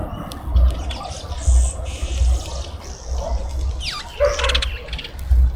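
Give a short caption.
Small birds chirping and calling around a garden seed feeder.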